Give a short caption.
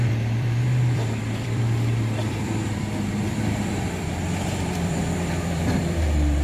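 Mitsubishi Fuso Canter light truck's diesel engine pulling hard up a steep, broken dirt slope, a steady low drone under load.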